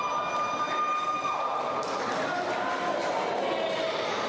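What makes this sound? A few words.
body slam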